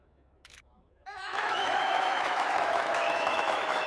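A crowd of men clapping and cheering, starting abruptly about a second in and cutting off suddenly at the end; a single short click comes just before.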